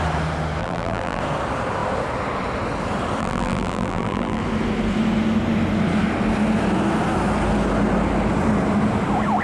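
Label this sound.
fire engine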